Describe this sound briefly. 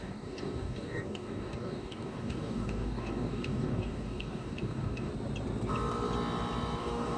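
Carrier rooftop unit running steadily with a light regular ticking.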